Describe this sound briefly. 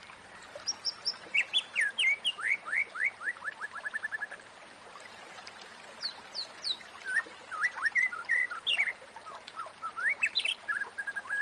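White-rumped shama singing: varied phrases of quick whistled notes and trills, one of them a long series of notes falling steadily in pitch, with a faint steady hiss beneath.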